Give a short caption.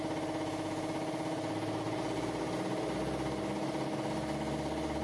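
Air compressor running steadily for paint spraying, a constant, unchanging hum.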